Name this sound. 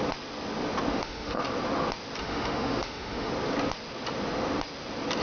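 pulse coil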